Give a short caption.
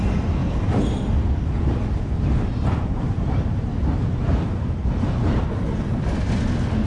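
1906 "Big Ben" double-decker electric tram running slowly over street track, heard from its roof: a steady low rumble, with a few faint clicks from the wheels over rail joints and points.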